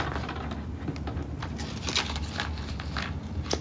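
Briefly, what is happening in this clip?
Plastic blister packs of decorative tape rolls being handled and opened: crinkling plastic, with scattered light clicks and taps on the wooden table.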